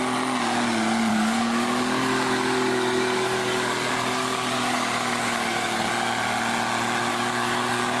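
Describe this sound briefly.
Diesel garden tractor engine running hard under load as it pulls a weight-transfer sled.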